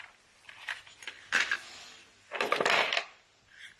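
Clicks and scraping as a wooden-framed toy drawing board and its pen are handled, loudest in a short rattling clatter about two and a half seconds in.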